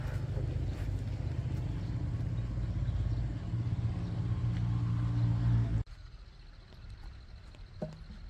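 An engine running with a steady low hum, growing louder, then cut off abruptly about six seconds in, leaving quiet outdoor background.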